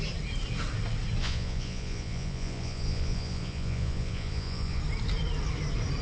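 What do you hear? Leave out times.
Outdoor ambience: a steady high-pitched insect drone with scattered faint bird chirps over a low rumble.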